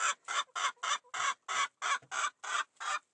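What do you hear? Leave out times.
Chickens clucking.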